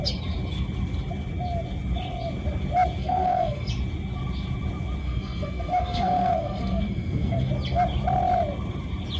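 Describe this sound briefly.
Spotted dove cooing.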